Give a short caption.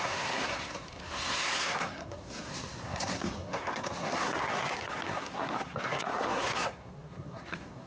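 Irregular scraping and crunching of snow close to the microphone, in uneven bursts with a few short pauses, as snow on a deck railing is pushed and knocked about.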